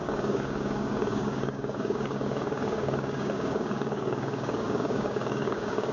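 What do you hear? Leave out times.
Rescue helicopter hovering low overhead, its rotor beating steadily over the turbine's running noise.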